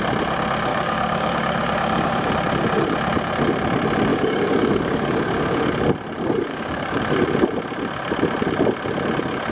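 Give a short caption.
A tractor's six-cylinder turbo diesel engine running near idle, its sound shifting and dipping briefly several times.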